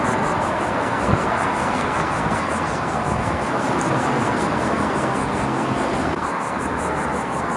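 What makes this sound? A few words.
insect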